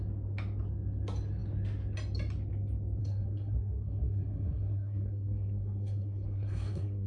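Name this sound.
cutlery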